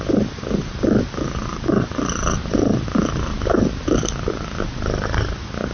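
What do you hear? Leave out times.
Domestic cat purring faintly close to the microphone.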